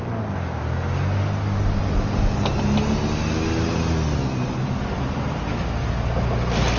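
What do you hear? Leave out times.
Road traffic: motor vehicle engines running and passing, their pitch rising and falling.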